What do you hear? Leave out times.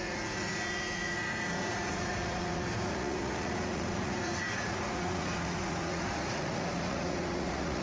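SAC F60 window-making machine running steadily, with a constant drone and several steady tones from its spinning motors and cutters.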